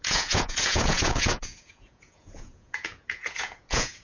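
Metal-and-polymer clicking and rattling of a semi-automatic pistol being handled and put back together. A dense run of loud clicks comes over the first second and a half, then a few lighter clicks, then one sharp snap near the end.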